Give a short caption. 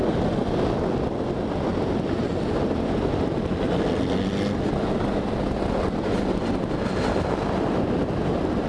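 Motorcycle engine accelerating on the move.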